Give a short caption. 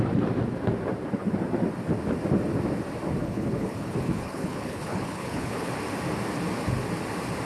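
Steady heavy rain falling through a night thunderstorm.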